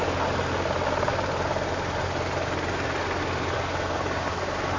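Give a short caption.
Aérospatiale AS350B Écureuil helicopter's turbine and three-blade main rotor running steadily as it settles from a low hover onto the ground and keeps turning.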